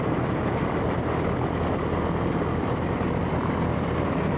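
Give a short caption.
Ilyushin Il-14's Shvetsov ASh-82T radial piston engine running steadily, turning its propeller, on its first run after years of standing idle.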